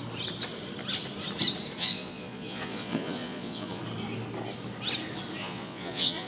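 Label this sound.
animal calls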